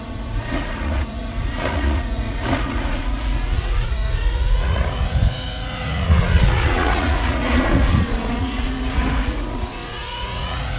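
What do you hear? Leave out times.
Align T-Rex 700N radio-controlled helicopter flying 3D aerobatics: its nitro glow engine whines and its rotor blades swish, the pitch sliding up and down again and again as it manoeuvres and sweeps past.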